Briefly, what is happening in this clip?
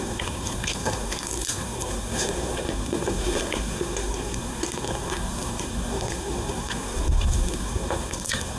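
Close-up chewing of soft cake and banana.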